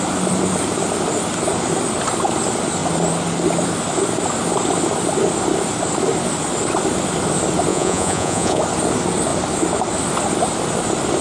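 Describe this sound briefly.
Steady running water in a saltwater fish tank, with small splashes and clicks now and then as fish snap at fish fillets at the surface. A steady high hiss sits over the water.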